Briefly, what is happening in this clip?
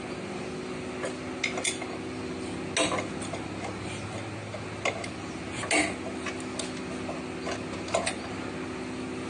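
Wrench and steel bar clinking against the primary sprocket and clutch of a JAWA motorcycle engine as the sprocket nut is tightened: irregular sharp metal clinks over a steady low hum.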